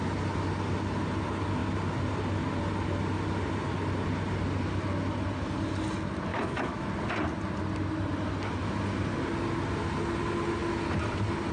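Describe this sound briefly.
Komatsu PC200 hydraulic excavator's diesel engine running steadily as it digs.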